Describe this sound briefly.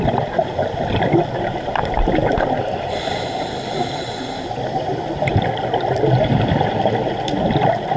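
Underwater sound through a GoPro housing.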